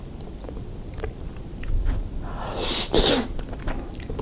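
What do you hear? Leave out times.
Close-miked chewing of a soft, cheesy rice casserole, with many small wet mouth clicks and smacks.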